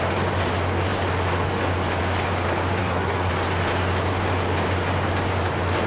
大仁街, Tamsui District - raindrop
early morning, rain, raindrop, Traffic Sound
Zoom H2n MS+XY